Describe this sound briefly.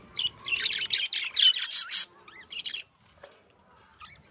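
A flock of budgerigars chattering and warbling.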